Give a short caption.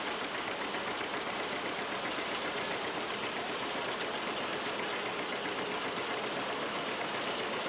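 Belt-driven threshing machine running steadily as rice bundles are fed into its threshing cylinder, making one continuous, even mechanical din.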